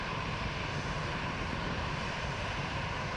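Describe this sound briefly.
Airbus A321's twin CFM56-5B jet engines running steadily at low thrust as it taxis.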